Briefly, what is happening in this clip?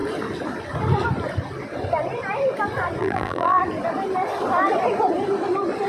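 Several people's voices chattering and calling out to each other.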